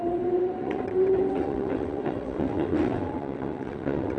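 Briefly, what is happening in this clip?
Keikyu 2000 series electric train heard from inside the front car as it pulls out and accelerates.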